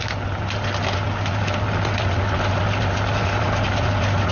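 Food sizzling in a hot pan: a steady hiss with frequent small pops and crackles, growing slowly louder, over a low steady hum.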